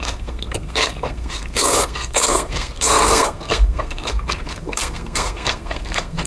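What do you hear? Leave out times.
Close-miked eating of kalguksu noodles and fresh napa-cabbage kimchi.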